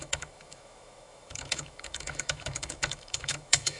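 Typing on a computer keyboard: a run of keystroke clicks, with a pause of about a second near the start before the typing picks up again.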